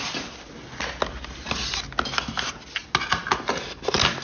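Hands handling a Sony Walkman cassette player: plastic rubbing and a series of sharp clicks as its cassette door is opened and a tape is loaded, the loudest clicks near the end.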